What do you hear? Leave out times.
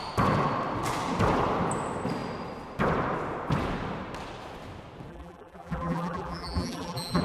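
Rubber handball smacking off the floor, walls and gloved hands in an enclosed four-wall court, each hit echoing and dying away.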